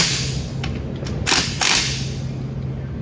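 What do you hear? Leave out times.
Cordless drill-driver run in many short bursts, several in quick runs, driving and snugging down the valve body bolts on a 4L60E automatic transmission.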